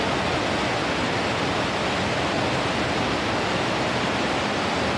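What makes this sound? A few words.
ambient noise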